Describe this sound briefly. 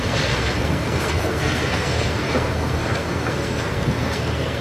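Construction-site sound.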